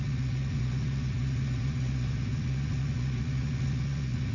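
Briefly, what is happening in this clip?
Lobster boat's engine running steadily underway, a constant low hum that does not change in pitch or level.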